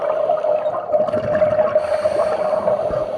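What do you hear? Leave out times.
Scuba breathing heard underwater.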